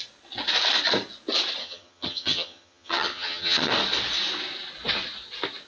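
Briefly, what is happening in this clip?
A cardboard hockey-card hobby box being opened by hand and its foil card packs handled: an irregular run of faint scrapes, rustles and light taps.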